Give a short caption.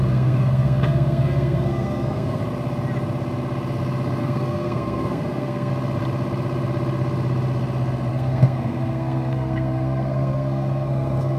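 Cat 304E mini excavator's diesel engine running steadily as the boom and bucket dig mud from a ditch.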